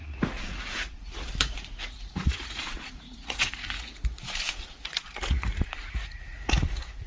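Footsteps crunching irregularly over leaf litter, moss and broken debris, with the heaviest footfalls a little over five and a half and nearly seven seconds in.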